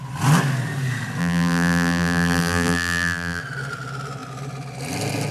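Sports car engine catching with a sharp crack about half a second in, then revved up twice and once more near the end, with a high whine above it that slowly sinks as the revs settle.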